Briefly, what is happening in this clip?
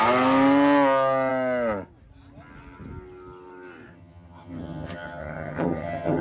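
Cow mooing.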